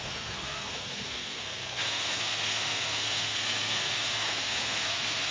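Steady rush of splashing water, suddenly louder about one and a half seconds in.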